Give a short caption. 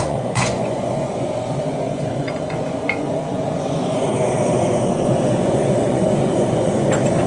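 Hand hammer striking steel on an anvil, hot cutting through a red-hot Damascus knife blank.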